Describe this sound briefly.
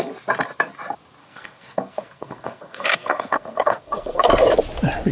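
A concrete garden-box panel being handled and set onto the wooden blocks of a test rig: scattered knocks, taps and scrapes of concrete against wood and concrete.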